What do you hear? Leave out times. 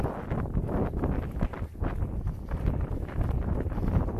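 Wind buffeting the microphone of a camera carried by a runner, with the regular footfalls of the runner on tarmac mixed in.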